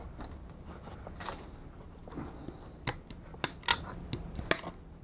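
Plastic blister packaging being cut open with a hand cutting tool: scattered sharp snips and clicks of plastic, most of them in the second half.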